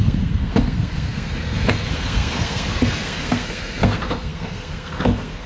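Small waves washing onto a sandy beach, their hiss swelling about one and a half seconds in, under a low rumble of wind on the microphone, with a few sharp clicks.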